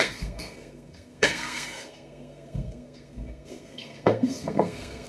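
Dishes and cutlery clinking and clattering in a few sharp knocks, one about one and a half seconds in and a quick cluster a little after four seconds in.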